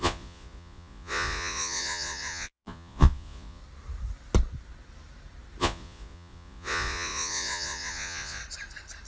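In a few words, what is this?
taps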